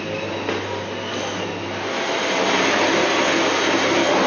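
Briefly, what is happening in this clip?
Dyson cordless stick vacuum cleaner running, a steady motor whine with suction noise.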